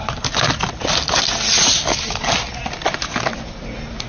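Small glass nail polish bottles clicking and knocking against a clear plastic box as they are handled and set into it, with the plastic case rustling and crackling. A few sharp clicks, the loudest about half a second in.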